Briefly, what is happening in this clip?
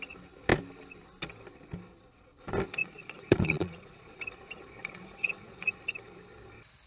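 Inside a cave, an action camera hanging on a crane line picks up a few loud knocks and scrapes with lighter sharp ticks between them, as it bumps against rock. Before and after, a steady outdoor hiss.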